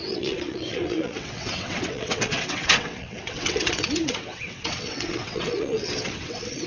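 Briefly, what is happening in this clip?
A flock of domestic pigeons cooing over and over in low warbling calls, with frequent short sharp taps and a thin high chirping in the background.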